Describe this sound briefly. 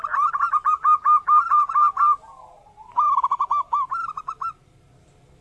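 Zebra dove (perkutut) singing.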